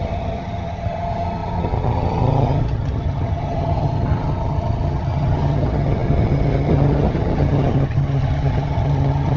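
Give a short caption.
A 2012 Suzuki GSX-R750's inline-four engine accelerates up through the gears.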